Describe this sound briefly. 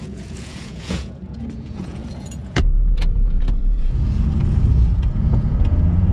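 Plastic bag rustling and a cool box lid being handled, with scattered clicks.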